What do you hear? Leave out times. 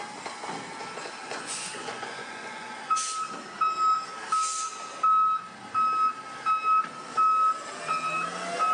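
Garbage trucks at work.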